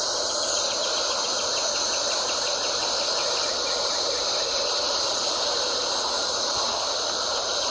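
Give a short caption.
A dense, steady chorus of insects in summer woods, high-pitched and unbroken.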